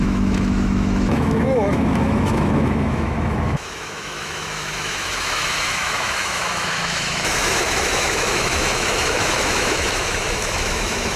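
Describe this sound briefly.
Heavy truck engines running steadily on a slushy street, with people talking.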